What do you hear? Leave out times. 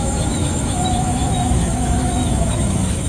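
Outdoor ambience with birds chirping over a steady background hiss.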